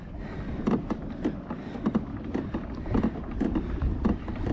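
Footsteps of a person walking, about two steps a second, over a low rumble of wind on the microphone.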